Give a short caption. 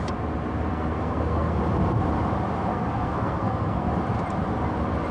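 Car driving along a road at a steady pace: a low engine drone under tyre and road noise.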